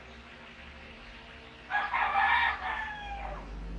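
A rooster crowing once, starting about halfway through: a single call of about a second and a half, with its pitch falling away at the end.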